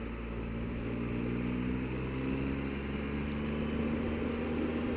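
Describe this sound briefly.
Triumph Explorer motorcycle engine running under way.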